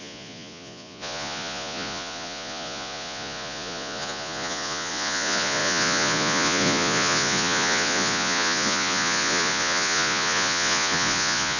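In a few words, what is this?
model train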